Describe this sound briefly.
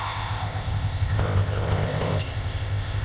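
Modified tractor's diesel engine revving hard and dropping back again and again as the tractor rears up onto its rear wheels and spins in a wheelie stunt.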